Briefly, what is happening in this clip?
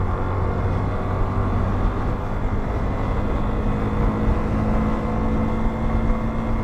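Yamaha Fazer 250's single-cylinder four-stroke engine running steadily at cruising speed under a rush of riding noise.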